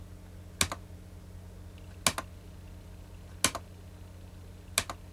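Computer mouse button clicked four times, about a second and a half apart, each click a quick press-and-release pair, over a low steady hum.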